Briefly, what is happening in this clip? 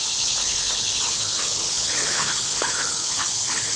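Dogs playing chase.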